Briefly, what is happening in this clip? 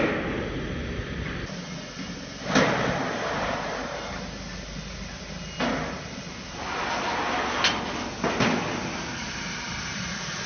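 CNC plasma cutting torch hissing steadily as its arc cuts through steel plate.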